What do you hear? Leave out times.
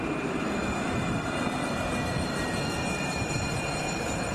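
Alstom Citadis low-floor tram running past on street track.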